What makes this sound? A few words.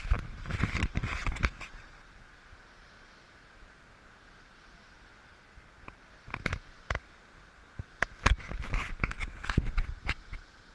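rustling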